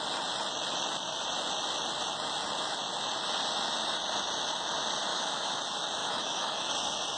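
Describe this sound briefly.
Small hand torch burning with a steady hiss while it heats heat-shrink tubing over a wire splice.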